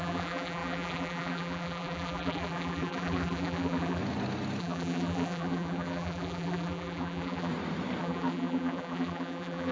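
Steady street traffic noise with a vehicle engine running.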